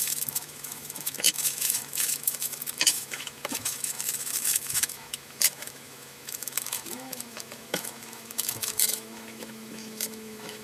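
Small plastic zip bags crinkling as they are opened, with a few sharp clicks as small metal plugs and sealing washers are set down on a workbench.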